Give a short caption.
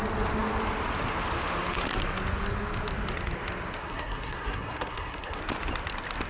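City street traffic heard while riding through the streets: a steady low rumble of movement and motor vehicles.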